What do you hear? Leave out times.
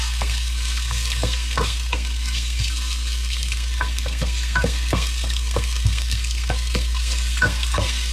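Ginger strips sizzling in hot olive oil in a stainless steel pot while a wooden spoon stirs them, with irregular sharp taps and pops from the spoon and the spitting oil. A steady low hum runs underneath.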